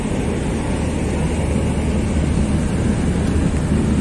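Pakistan Railways GU20 diesel-electric locomotive running as it moves off along the track, a steady low rumble.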